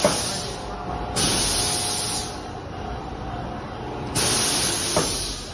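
Semi-automatic paper tray forming machine cycling: sudden bursts of compressed-air hiss from its pneumatic press, each fading over about a second, come in pairs about two seconds apart, with a single sharp knock between the two of each pair.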